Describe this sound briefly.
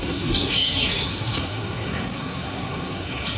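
Songbirds singing in many short chirps and trills, with a wild turkey gobbling.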